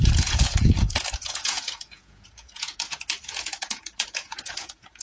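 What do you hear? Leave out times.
Plastic craft packet crinkling and rustling as it is handled, in several bouts.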